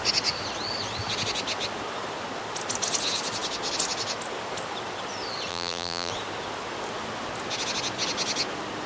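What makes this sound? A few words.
tit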